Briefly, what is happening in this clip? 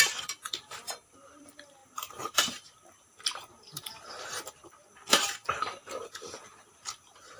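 Steel spoons clinking and scraping against a large steel plate of chicken curry in irregular, scattered knocks, with chewing and slurping sounds of people eating in between.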